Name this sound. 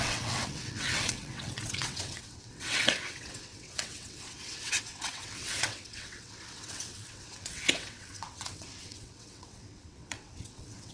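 wet mud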